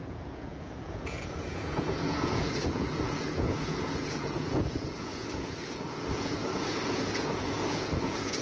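Berlin U-Bahn small-profile train passing close by on open track, its wheels rumbling and clacking over the rail joints. The sound builds from about a second in and drops away near the end.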